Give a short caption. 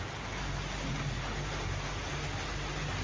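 Steady, even hiss of noise with a faint low hum underneath and a few light ticks.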